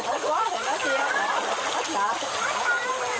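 A dense shoal of cá he (tinfoil barbs) splashing and thrashing at the water surface as they feed, a continuous splattering, with people's voices chattering over it.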